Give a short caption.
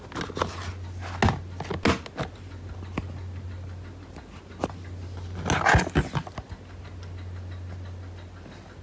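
Blu-ray and steelbook packaging being handled: scattered clicks, scrapes and rustles of plastic and card.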